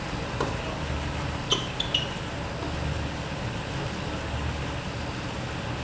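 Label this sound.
tennis ball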